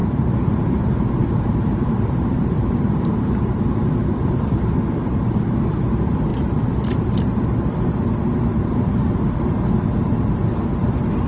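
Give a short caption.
Steady engine and airflow noise inside the cabin of a Boeing 737-800 descending on approach, from its CFM56-7B turbofans, with a faint steady whine over a deep rumble.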